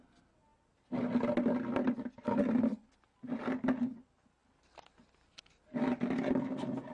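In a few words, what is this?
animal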